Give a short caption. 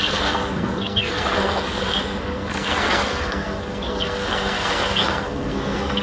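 Small waves washing onto a sandy lakeshore, swelling and falling a few times, over a steady low hum, with short high chirps now and then.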